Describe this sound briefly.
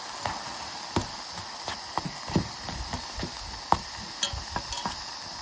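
Scattered clicks and taps of food and chopsticks in a small aluminium pot as natto and a block of Spam go in and are broken up, over a steady high hiss of summer insects.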